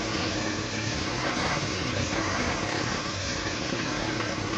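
Heavy rain and rushing water noise on a flooded street, with a car engine rising and falling in pitch as cars drive through the standing water.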